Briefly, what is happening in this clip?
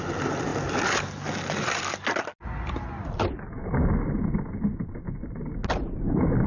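Skateboard worked through freestyle tricks on concrete: wheels rolling and the deck and trucks knocking and slapping on the ground several times.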